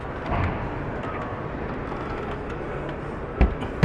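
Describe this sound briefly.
Steady background hubbub of a busy exhibition hall.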